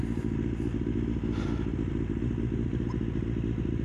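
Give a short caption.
Kawasaki ZX-9R's inline-four engine running steadily as the bike rolls slowly.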